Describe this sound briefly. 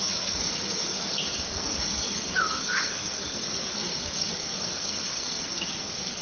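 Rainforest ambience: a steady high insect drone.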